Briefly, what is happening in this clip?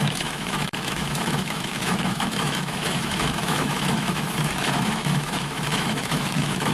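Steady rain falling, with many individual drops ticking sharply close by over an even hiss.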